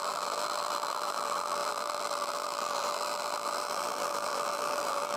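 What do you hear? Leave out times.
Bissell Spot Clean Pro carpet extractor running, its suction motor giving a steady whine over rushing air as the hand-tool nozzle draws foamy dirty water out of a car floor mat.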